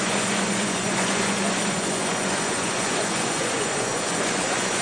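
Steady hiss of outdoor background noise with a low, steady hum that stops about halfway through.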